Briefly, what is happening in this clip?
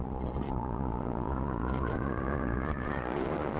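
Electric motor and propeller of a Multiplex EasyStar RC plane heard from on board.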